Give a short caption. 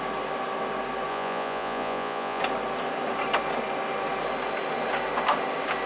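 Konica Minolta magicolor colour laser multifunction printer starting a print job.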